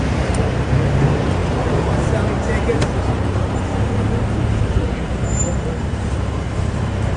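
Taxi engine running at low speed as the car moves slowly forward along the curb, over a steady rumble of city street traffic. A single sharp click sounds about two and a half seconds in.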